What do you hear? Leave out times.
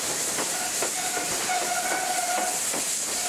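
GWR King class 4-6-0 steam locomotive 6023 King Edward II running, heard from right behind it: a steady loud hiss of steam and rushing air over wheel and rail noise.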